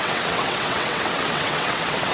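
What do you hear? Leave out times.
Shallow stream running over rocks.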